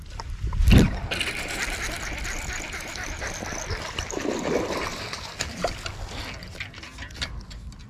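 A hooked bass splashing and thrashing at the water's surface as it is reeled in, with a sharp loud hit about a second in and several seconds of splashing after it.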